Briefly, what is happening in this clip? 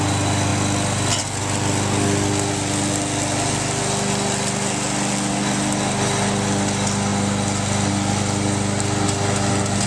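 Ariens riding lawn mower's V-twin Briggs & Stratton engine running steadily as the mower drives.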